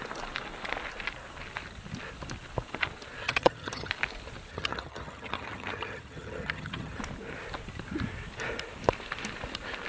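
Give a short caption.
Mountain bike rolling over a rough dirt trail: tyres on dirt and gravel under a steady rustle, with the bike rattling and many irregular sharp knocks as it goes over stones and bumps.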